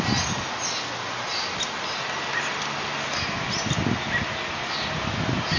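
Short high chirps repeating about once a second over steady outdoor background noise, with a few soft low rumbles.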